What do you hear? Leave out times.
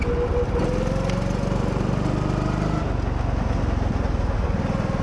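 Rental go-kart's engine heard from on board, running hard and rising in pitch again and again as the kart accelerates out of the corners.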